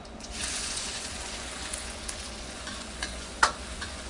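Chopped onion hitting hot oil in a wok and sizzling, the hiss building about half a second in and holding steady as it is stirred with a metal ladle. One sharp clink of the ladle against the wok near the end.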